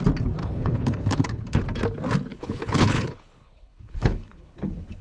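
A quick run of knocks and thumps over a low rumble for about three seconds, then two single knocks near the end.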